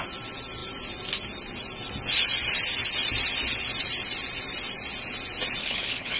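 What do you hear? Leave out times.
Garlic sizzling in hot oil in a wok, a steady frying hiss that starts suddenly.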